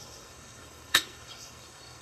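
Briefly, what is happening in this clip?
Someone eating soft guacamole: chewing and mouth sounds.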